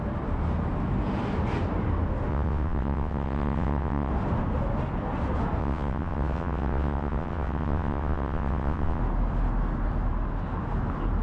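City street noise: a steady deep rumble of road traffic.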